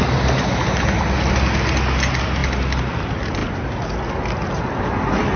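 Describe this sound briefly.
Street traffic.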